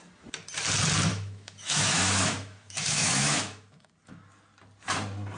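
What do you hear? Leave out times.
Cordless drill-driver running in several short bursts as it tries to back out a screw from a shower door's bottom wheel bracket, with the nut held by pliers. The screw will not come out: it is a non-original screw in a stripped hole.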